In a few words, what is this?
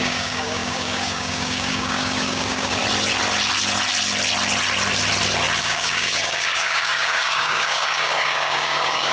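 aircraft engine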